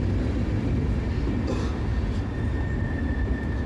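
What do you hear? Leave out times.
ÖBB Cityjet double-deck electric train pulling into the platform.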